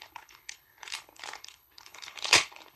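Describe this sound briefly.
A thin clear plastic packaging bag crinkling and rustling in the hands as it is handled and opened.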